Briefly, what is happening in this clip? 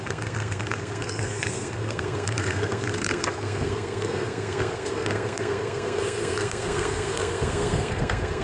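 Wind rushing over a bicycle-mounted camera's microphone with road and tyre noise while riding at speed in a group of road bikes.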